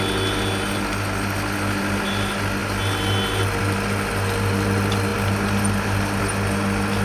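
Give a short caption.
Diesel engine of a slipform concrete paving machine running steadily under load as it is fed concrete, a deep even hum.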